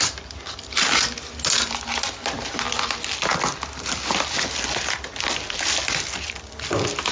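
Yellow padded paper mailer envelope being handled and opened, its paper crinkling and rustling in uneven, sudden strokes, the loudest about one and a half seconds in.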